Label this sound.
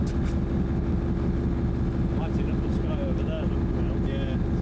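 boat engine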